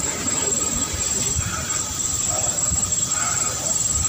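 Insects in the undergrowth: a faint, steady, high-pitched drone that runs on without a break, with a few soft low thumps from handling or steps.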